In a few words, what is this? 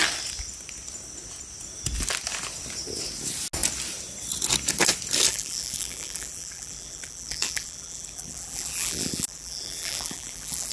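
leaf rustling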